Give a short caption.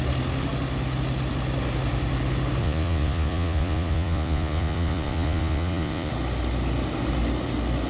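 Avro Lancaster bomber's Rolls-Royce Merlin V12 piston engine starting up.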